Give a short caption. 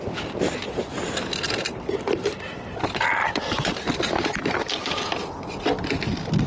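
Irregular plastic clicks and taps from hands working plastic condensate pipe and trace-heating cable.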